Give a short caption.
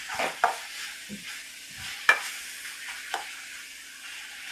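A perforated metal spatula stirs and scrapes a thick bitter gourd and ketchup paste around a hot kadai while the paste sizzles as it fries down.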